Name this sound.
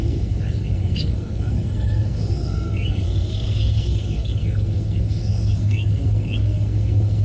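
animal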